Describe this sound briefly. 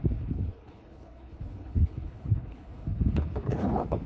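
Irregular low bumps of a hand-held phone being carried on foot.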